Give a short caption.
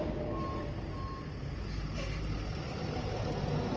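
A Ford F750's 6.7 Power Stroke turbo-diesel V8 idling steadily, with faint on-and-off beeping.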